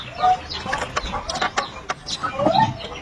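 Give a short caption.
Chickens clucking in short calls, mixed with scattered light knocks.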